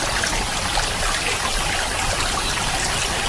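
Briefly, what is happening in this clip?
Steady trickling of running water, like a small stream, with no change throughout.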